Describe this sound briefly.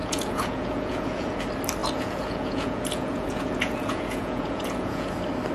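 Close-miked eating: chewing and crunching of raw cucumber slices and egg biryani eaten by hand, with many small sharp mouth clicks scattered throughout. A steady hum runs underneath.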